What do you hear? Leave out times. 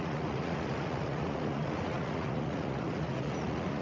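Steady rush of wind over the microphone of a camera mounted on a hang glider in flight, the airflow of the glider's descent buffeting the mic without a break.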